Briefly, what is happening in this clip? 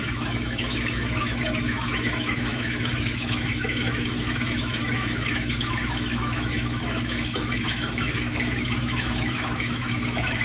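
Aquarium water trickling and splashing steadily, as from a running filter whose tank is low on water, over a low steady hum.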